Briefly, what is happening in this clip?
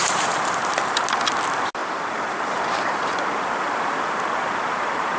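Wood-gas camping stove burning freshly added wood: sharp crackles and pops over a steady rushing hiss.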